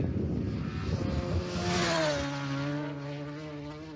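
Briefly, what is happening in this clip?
A superbike passes close at racing speed on a public-road course.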